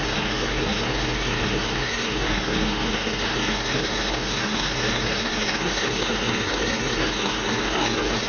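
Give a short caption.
Small DC motor driving the rear axle through a plastic spur gear, running with a steady high whine and gear whir.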